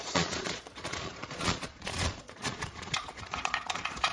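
Rapid, dense clicking and clatter of dishes and utensils as food is served into bowls.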